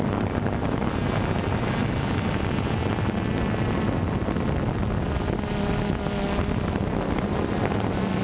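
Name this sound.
quadcopter drone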